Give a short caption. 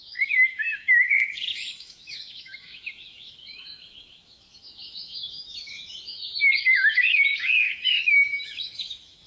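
Birdsong.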